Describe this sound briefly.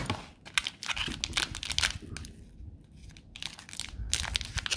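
Trading card pack wrapper crinkling and being torn open, a busy run of irregular crackles.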